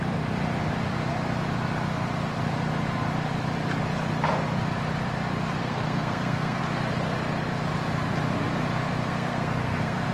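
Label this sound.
ambient noise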